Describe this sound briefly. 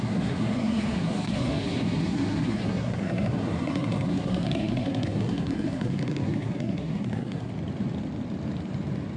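A long procession of large touring motorcycles riding past one after another, their engines giving a steady, loud, overlapping drone.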